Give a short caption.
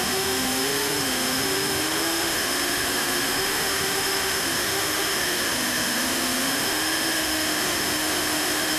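Brushless motors of a 6-inch FPV quadcopter (T-Motor Velox 2207 2550KV) spinning their propellers in flight: a buzzing whine whose pitch keeps rising and falling with the throttle, with steady high whistles above it.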